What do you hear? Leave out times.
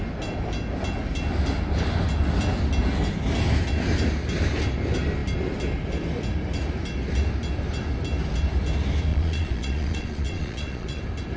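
Empty steel rock hopper cars of a freight train rolling by, with a steady heavy low rumble of wheels on rail. Above it the crossing signal's mechanical bell keeps up rapid, even strokes.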